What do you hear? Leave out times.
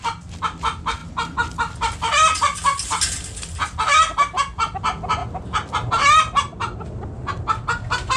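Backyard hens clucking in repeated quick runs of notes.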